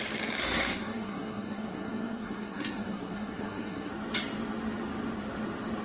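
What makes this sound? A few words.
welding arc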